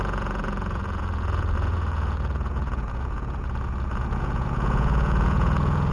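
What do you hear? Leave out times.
KTM 990 SMT's V-twin engine under way, its revs falling and rising through the gears.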